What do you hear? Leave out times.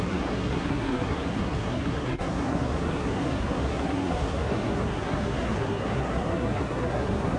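Water spilling over a low river dam just below the microphone: a loud, steady rush of whitewater.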